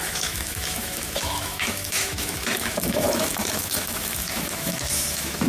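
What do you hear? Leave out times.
Egg omelette frying in a pan, sizzling steadily with irregular sharp crackles and pops.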